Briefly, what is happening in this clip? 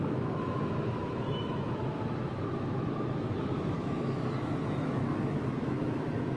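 Steady city street traffic, with motorbikes and cars passing in a continuous hum of engines and tyres.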